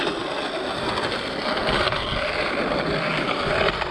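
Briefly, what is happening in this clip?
Skateboard wheels rolling on concrete.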